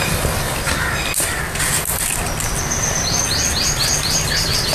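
A few sharp clicks of small scissors snipping twigs off a lemon branch, the loudest about one and a half seconds in. From about halfway a bird chirps rapidly in the background, about five short high notes a second.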